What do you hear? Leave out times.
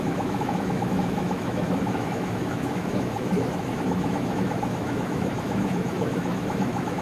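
Aquarium air bubbler and tank equipment running: a steady bubbling and hum with an even, faint pulsing.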